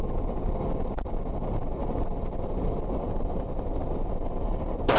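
Steady low rumble of a vehicle driving on a snowy road, heard from inside the cabin. About five seconds in, a sudden loud crash as it collides with an oncoming vehicle.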